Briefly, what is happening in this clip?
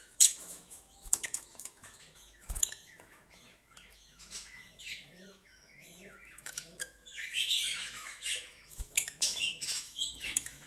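Fischer's lovebirds chattering.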